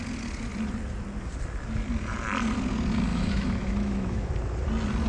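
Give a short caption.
Bull American bison bellowing in the rut.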